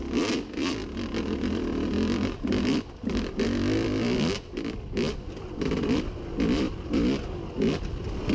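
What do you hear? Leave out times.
1998 Yamaha WR250Z two-stroke single-cylinder dirt bike engine revving up and down under way, the throttle constantly opening and closing. Frequent short knocks and clatter run over the engine sound.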